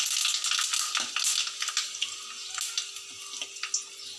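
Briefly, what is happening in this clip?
Whole spices, cinnamon and cloves, sizzling and crackling in hot oil in an aluminium kadai.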